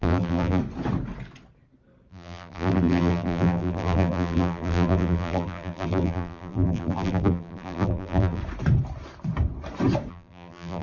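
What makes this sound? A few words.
dog splashing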